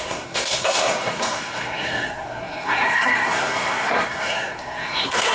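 Tabby kittens meowing, several high calls that bend up and down about one and a half to three seconds in. Sharp clinks and clatters of dishes and a food can being handled come before and after the meows.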